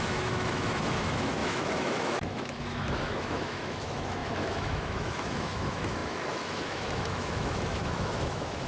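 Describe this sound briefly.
Steady rushing noise of surf and wind on a pebble beach.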